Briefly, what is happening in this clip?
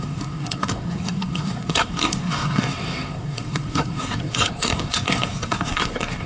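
Hands handling Ford S-Max gear-knob parts and the gearshift gaiter: irregular small clicks and taps of plastic pieces and hand tools, with light rustling of the gaiter material, over a steady low hum.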